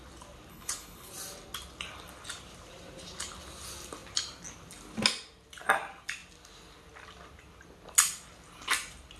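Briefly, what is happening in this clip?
Close-miked mouth sounds of eating an orange: wet sucking, smacking and chewing as the juice and flesh are sucked from the wedge, heard as scattered sharp clicks and smacks, a few louder than the rest.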